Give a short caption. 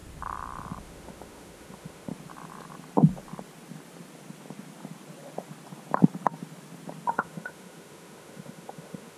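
Low, rumbling thumps and knocks picked up by an underwater camera under the ice.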